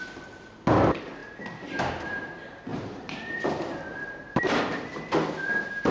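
A door banging shut and several more heavy thuds, the loudest about half a second in. Between them a thin, high, steady tone is held in short stretches.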